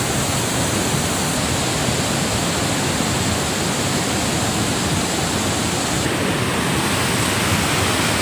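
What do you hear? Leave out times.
Flooded mountain river in spate: a muddy torrent rushing over rocks with a loud, steady roar of water.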